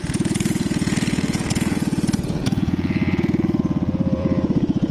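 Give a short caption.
Small 49cc mini bike engine running steadily, a fast even putter with no let-up.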